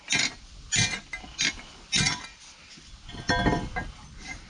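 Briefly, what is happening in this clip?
Claw hammer striking a metal strip laid over a cast-iron cobbler's shoe last, bending it into shape.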